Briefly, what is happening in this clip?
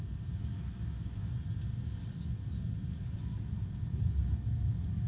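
Passenger train running at speed, heard from inside the carriage: a steady low rumble with a faint steady tone above it and a couple of light clicks.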